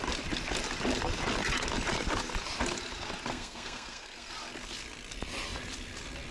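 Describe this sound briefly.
Mountain bike being ridden hard over a rough dirt trail: continuous tyre rumble with frequent sharp knocks and rattles from the bike over roots and bumps.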